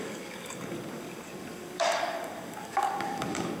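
Liquid plant extract trickling from a plastic bowl into a plastic jar, then two sharp knocks with a short ring, about a second apart, in the second half.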